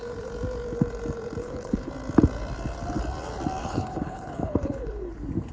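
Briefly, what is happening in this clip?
Electric dirt bike motor whining.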